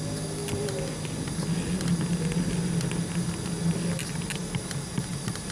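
Colored pencils on paper and desk: scattered small taps and clicks over a faint scratchy hiss of shading.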